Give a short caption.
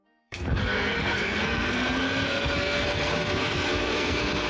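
Mixer grinder motor switched on for a test run after repair, running unloaded with no jar fitted.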